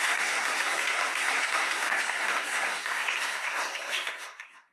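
Audience applauding, a dense patter of many hands clapping that fades out about four and a half seconds in.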